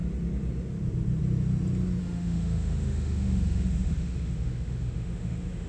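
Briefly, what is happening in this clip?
Low, uneven background rumble.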